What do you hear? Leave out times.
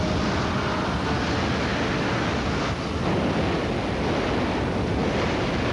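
Loud, steady roar of tornado-force wind blasting the camcorder microphone.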